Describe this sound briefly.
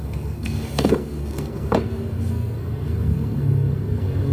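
A few sharp knocks and clinks as the metal housing of a dismantled water pump, its pipe still attached, is handled on a tiled floor.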